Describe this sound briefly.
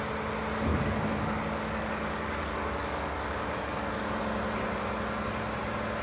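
Mack MRU613 garbage truck's diesel engine running steadily with a constant low hum.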